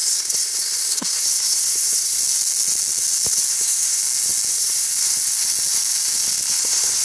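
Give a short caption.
MIG welding steel: two runs of steady arc crackle and hiss.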